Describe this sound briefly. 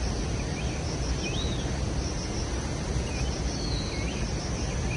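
Steady, high-pitched pulsing insect chorus.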